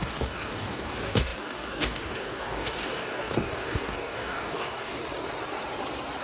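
Steady rush of a shallow stream flowing over rocks, with a few scattered light knocks over it.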